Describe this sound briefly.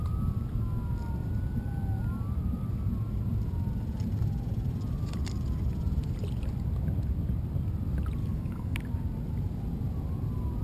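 A distant emergency siren wails slowly up and down, faint under a low, steady rumble of wind and water noise on a camera mounted low on a kayak.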